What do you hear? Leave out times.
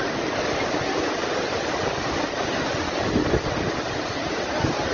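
A waterfall rushing steadily as it pours over rock ledges into a pool.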